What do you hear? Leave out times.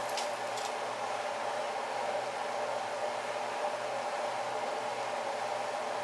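Steady whirring of a running electric blower fan with a low, even hum.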